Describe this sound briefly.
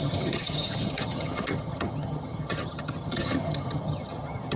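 Irregular light clicks, taps and rustles of hand work at a car door's steel inner skin: self-adhesive foam strip being laid around the speaker aperture, with plastic connectors and wiring knocking against the metal, over a faint low hum.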